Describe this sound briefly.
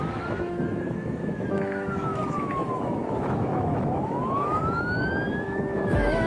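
Emergency vehicle siren on a slow wail.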